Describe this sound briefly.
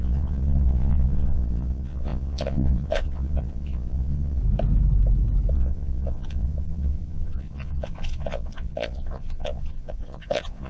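Vehicle driving slowly on a dirt road, heard from inside: a low rumble of engine and tyres.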